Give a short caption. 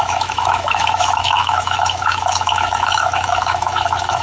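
Tastyle single-serve coffee maker brewing a cup of ground coffee on its bold setting: water gurgling and sputtering through the machine as coffee streams and drips into the mug.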